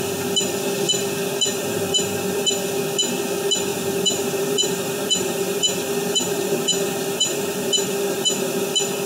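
Topcon 3D OCT Maestro 2 beeping evenly, about twice a second, while its OCT angiography scan runs, over a steady hum.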